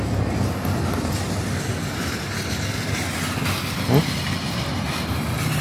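Steady rumble of road traffic and outdoor ambience, with a brief rising tone about four seconds in.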